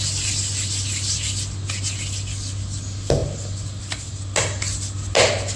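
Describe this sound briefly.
Hands shaping pieces of bread dough into balls on a floured countertop: soft rubbing and handling.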